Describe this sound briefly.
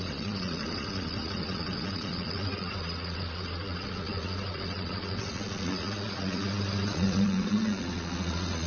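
Cummins ISBe 6.7 six-cylinder turbodiesel of a 2017 Agrale MT17.0 LE city bus, heard from on board.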